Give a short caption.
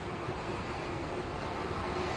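Alco diesel locomotives working a freight train, their engine drone growing louder as they approach.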